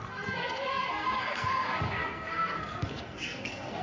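Indoor handball game sound: a handball bouncing on the court several times at irregular intervals, with voices calling out in the sports hall.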